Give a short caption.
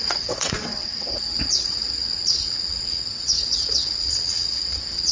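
Insects calling in a steady high-pitched drone.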